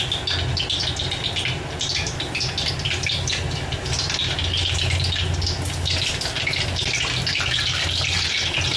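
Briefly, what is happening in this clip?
Steamed chicken leg quarters sizzling and crackling as they deep-fry in hot oil in a stainless steel wok, the crackle growing denser and louder as more pieces go in.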